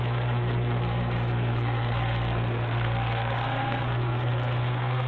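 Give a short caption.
1987 BMW R80RT's air-cooled flat-twin boxer engine running steadily at road speed, heard close up with wind rushing over the microphone.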